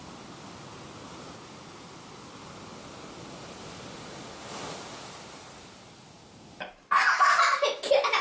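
Steady wash of breaking ocean surf, swelling a little about four and a half seconds in. Near the end it cuts off suddenly and loud voices take over.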